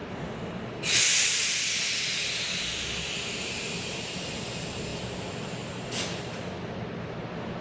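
Sudden loud hiss of compressed air from a stopped Metro train's pneumatic system, fading slowly over several seconds, then a second short hiss, over the train's steady low hum.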